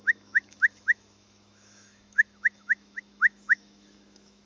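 A squirrel calling in two quick runs of short, rising, chirping barks, about three or four a second: a run of about eight, a pause, then about six more. This is the alarm scolding of a squirrel watching from up a tree. A faint steady low hum lies underneath.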